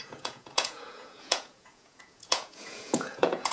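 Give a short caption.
Irregular light metallic clicks and ticks from the resetting crank and its bushing on an Original-Odhner 239 pinwheel calculator's result register, jiggled by hand while being fed back into place.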